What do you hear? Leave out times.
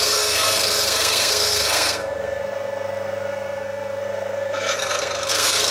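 Axminster slow-speed bench grinder running with a steady hum while a skew chisel in a jig is ground against its wheel.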